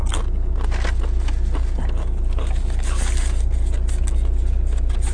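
Close-up eating and handling sounds: chewing with irregular small clicks, and the crinkling rustle of a burrito's aluminium foil wrapper about three seconds in. A steady low hum runs underneath.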